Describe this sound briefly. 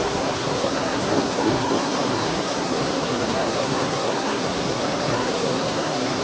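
Mountain creek running over a small rocky cascade: a steady, unbroken rush of water.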